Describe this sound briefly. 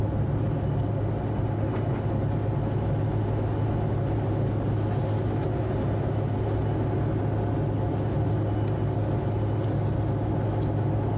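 Airliner cabin during the climb after takeoff: the engines and airflow make a loud, steady drone with a strong low hum.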